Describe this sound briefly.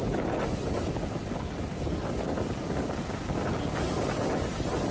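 Strong, gusty storm wind from Hurricane Eta buffeting the phone microphone, with breaking surf underneath.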